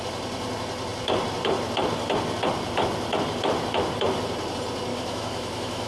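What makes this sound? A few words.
hammer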